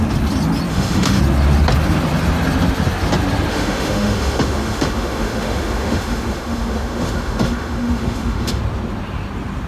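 A 71-619KT tram running past on its rails and pulling away: a steady rumble and hum with several sharp metallic clicks from the wheels on the track. It is loudest about a second in and fades slowly as the tram moves off.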